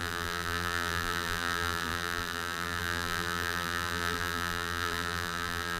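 Steady rushing hiss of an underground waterfall, the Chapter House Waterfall, pouring down a cave shaft.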